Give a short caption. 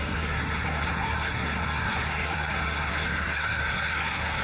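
Farm tractor's diesel engine running steadily while working a rotary tiller through the soil.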